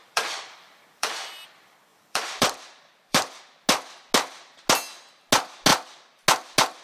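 Glock 19 9mm pistol firing about a dozen rapid shots in quick pairs and singles, each a sharp crack with a short echo. Twice a shot is followed by a brief metallic ring from a steel popper being hit.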